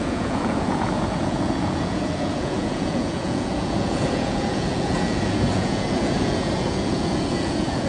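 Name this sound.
tram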